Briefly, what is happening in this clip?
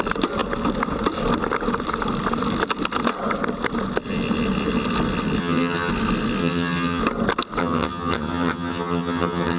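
Child's mountain bike ridden fast over a forest dirt trail, heard from a camera carried on the bike or rider: a steady rattling rumble of tyres, frame and mount over the rough ground.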